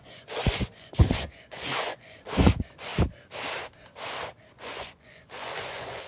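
A person's breath in a run of about ten loud, breathy gasps close to the microphone, two or so a second, with a few low thumps among them.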